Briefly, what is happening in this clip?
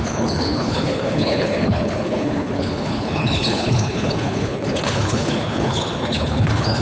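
Badminton rally on a wooden indoor court: sharp racket strikes on the shuttlecock and many short, high squeaks of court shoes, echoing in a large hall over a steady low hum.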